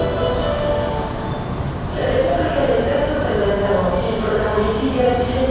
inner yard window, Piazza Cornelia Romana, Trieste, Italy - morning news